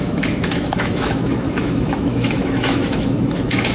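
Cardboard pudding-mix box being opened by hand: a scatter of small, irregular clicks, tears and crackles of cardboard and paper packaging.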